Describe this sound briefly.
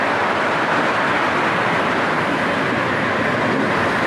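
Dense motorway traffic.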